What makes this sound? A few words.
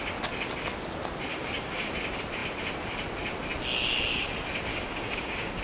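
insects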